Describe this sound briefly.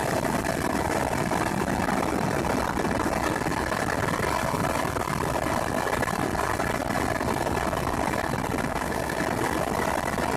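Helicopter cabin noise in level flight: the engine and rotor drone steadily, with a faint steady whine laid over it.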